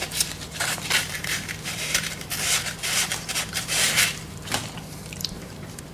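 Fine 600-grit sandpaper rasping in short strokes, about three a second, as it is twisted around a 6.0L Powerstroke injector's steel spool valve to sand off varnish behind stiction. The strokes grow fainter and stop about four and a half seconds in, with one small click just after.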